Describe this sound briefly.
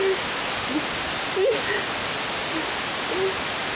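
Short, scattered bursts of stifled laughter from two young men, over a steady background hiss.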